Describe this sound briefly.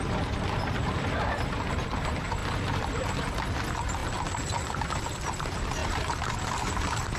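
A mule team's hooves clip-clopping on an asphalt road as they pull a covered wagon, the hoofbeats growing clearer as the team comes alongside.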